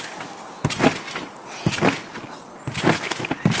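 Trampoline bouncing: a person's feet landing on the springy mat, giving a sharp thump about once a second, five times.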